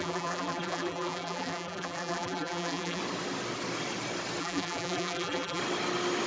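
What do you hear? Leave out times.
Chemcut 547 XL PCB developer running: its pump motors whir and developer solution sprays inside the process chambers, a steady mechanical whir and hiss.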